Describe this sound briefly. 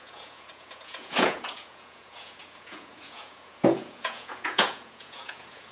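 A non-stick pot knocking on an electric coil burner as it is shifted by its handle.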